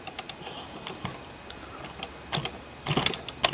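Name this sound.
metal parts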